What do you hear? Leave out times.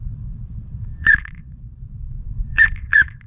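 Four loud, short quacks blown on a mallard duck call.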